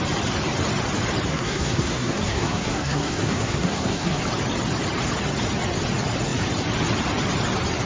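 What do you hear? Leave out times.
Fast mountain river rushing through whitewater rapids over boulders: a loud, steady rush of water.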